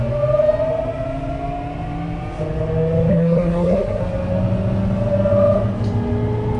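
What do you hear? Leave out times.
Tokyu 9000 series' Hitachi GTO-VVVF inverter and traction motors whining as the train accelerates, several tones climbing steadily in pitch over the running noise of the car.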